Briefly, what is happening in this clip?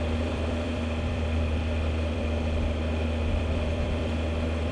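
Triumph Explorer motorcycle's three-cylinder engine running steadily under way.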